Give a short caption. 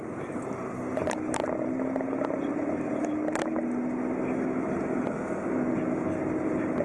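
Car engine and tyre noise heard from inside a moving car, the engine note rising several times as it pulls away and picks up speed, with a few brief knocks.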